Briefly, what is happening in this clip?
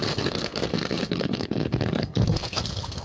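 Clothing rubbing and rustling against a covered phone microphone, with scattered knocks and crackles from handling.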